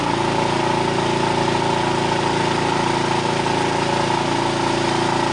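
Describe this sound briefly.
Predator Ghost 212cc single-cylinder four-stroke engine running on a dyno through a pull.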